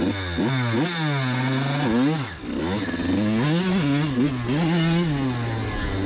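Kawasaki KX100 two-stroke single-cylinder dirt bike engine revving up and down as it is ridden, its pitch climbing and falling several times, with a brief drop near two and a half seconds in and a steadier, lower note near the end.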